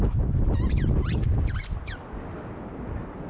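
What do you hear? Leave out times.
Action camera strapped to a running greyhound's back: a steady low rumble of wind and movement.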